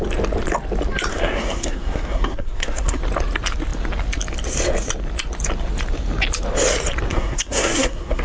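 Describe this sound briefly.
Close-miked wet chewing and slurping of pork in thick sauce, with many small sticky, smacking clicks of mouth and food that go on without pause.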